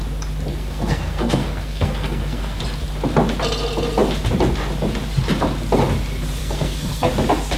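Footsteps and shuffling of several people walking across a stage floor, in irregular knocks, over a steady low hum in the hall. A short pitched sound comes in about three seconds in.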